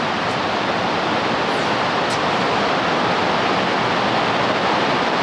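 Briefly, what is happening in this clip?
Steady rushing noise with no distinct events, slowly growing a little louder, with a few faint high chirps.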